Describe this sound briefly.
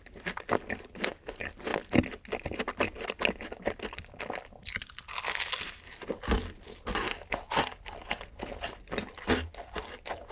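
Close-miked chewing and crunching of dacquoise, crisp almond-meringue sandwich cookies, with many quick mouth clicks throughout.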